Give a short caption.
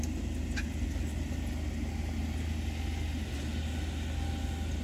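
Diesel engines of small crawler bulldozers and dump trucks running together in a steady low drone.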